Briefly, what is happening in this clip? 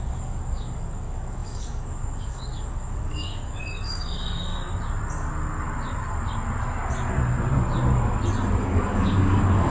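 Small birds chirping in short, scattered notes over a steady high-pitched insect drone.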